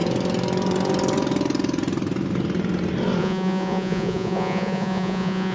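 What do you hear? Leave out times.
Twin-engine widebody jet airliner on final approach: a steady, loud engine roar with a low droning hum.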